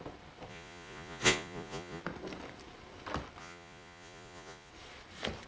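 Handling noises: a few sharp clicks and knocks with softer small sounds in between, the loudest click coming a little under one and a half seconds in.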